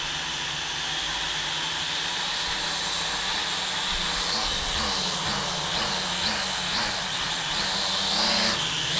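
SY X25 flying-car quadcopter's four small motors and propellers running with a steady high whine, the pitch wavering as the throttle changes and rising near the end.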